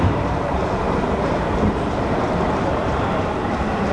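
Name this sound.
siren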